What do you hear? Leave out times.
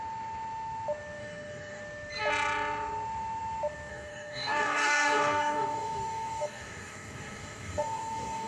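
Railway level-crossing warning alarm sounding a steady two-tone signal that switches back and forth between a lower and a higher pitch.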